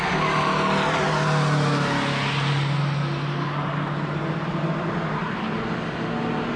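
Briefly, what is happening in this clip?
Several cars driving past on a race track one after another. Their engines rev and shift, rising and falling in pitch as they come by.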